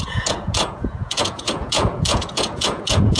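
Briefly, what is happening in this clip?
Metal clicking and scraping of needle-nose pliers and a screwdriver working a wire cotter pin into the screw of a steel grill burner cross member.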